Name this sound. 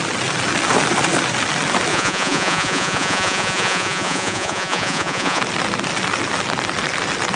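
rain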